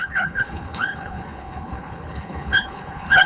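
A hunting beagle whining and yipping in short, high-pitched calls: a quick cluster at the start, one about half a second in, and a few more near the end.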